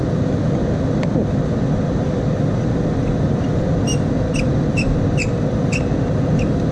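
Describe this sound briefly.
A steady, loud mechanical whir.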